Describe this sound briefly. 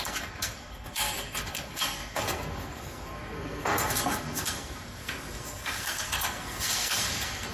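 Irregular light clicks and metallic clanks from a stainless steel gas-grill side wing and its metal brackets being handled and fastened, with lock nuts started by hand. About half a dozen sharper knocks stand out among the fainter rattles.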